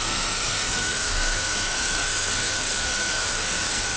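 Steady electrical hiss from an aircraft intercom audio feed, with a thin, faint whine that rises slightly in pitch within the first second and then holds steady.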